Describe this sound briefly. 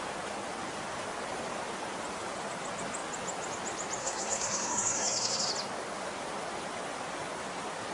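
Steady rushing of a flowing river.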